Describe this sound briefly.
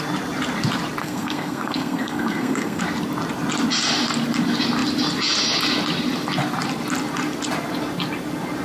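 Cat lapping milk from a cereal bowl: faint, quick clicking laps.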